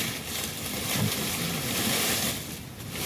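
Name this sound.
Komodo dragon feeding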